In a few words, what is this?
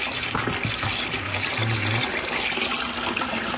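running water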